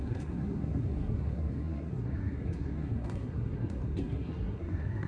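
Steady low outdoor rumble with no clear single source, plus a few faint clicks and distant faint sounds above it.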